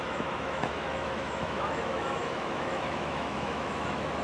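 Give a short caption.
Steady outdoor background noise with indistinct distant voices, with no clear separate events standing out.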